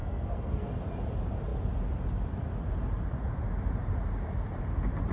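Steady low rumble with wind buffeting the microphone.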